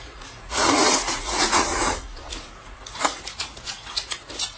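Close-up eating sounds: a noisy slurp lasting about a second and a half, starting about a second in, followed by a few light clicks of chopsticks and a spoon against food cups.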